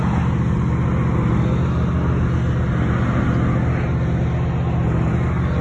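Heavy engine of a slow-moving engineering works train running steadily, a deep, even drone.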